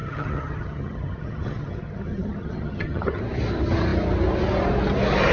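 A steady machine hum with a rushing noise that grows steadily louder, becoming loud near the end. There are a couple of light clicks about two and a half seconds in.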